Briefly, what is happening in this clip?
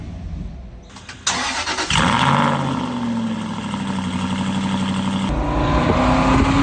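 Straight-piped Aston Martin V8 Vantage V8, heard from inside the cabin.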